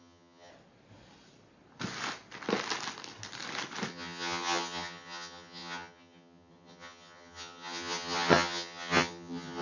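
Plastic packaging bag crinkling as it is handled, in two stretches about two seconds in and again near the end, with a quiet pause between.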